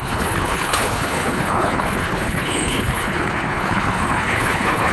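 Steady road traffic noise: a continuous rumble and hiss of cars and other vehicles passing on a busy city road.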